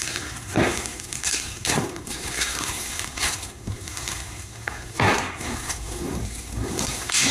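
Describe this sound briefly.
Hands squishing and kneading sticky slime mixed with foam beads: irregular wet pops and crackling clicks.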